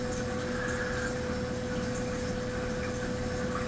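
Steady background noise: an even hiss with a constant mid-pitched hum underneath, and no distinct event.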